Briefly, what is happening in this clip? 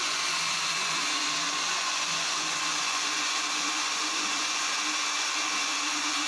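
Mini CNC router spindle motor running at high speed: a steady whine over a loud hiss.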